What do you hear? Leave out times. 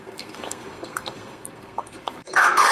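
A spoon stirring thick lentil stew in a saucepan.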